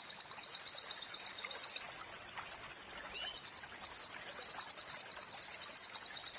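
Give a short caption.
Oriental white-eye (pleci) singing.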